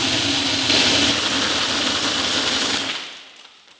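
Compressed air blasting out of a homemade 4000 PSI BB gun in a loud, steady hiss that fades away about two and a half seconds in.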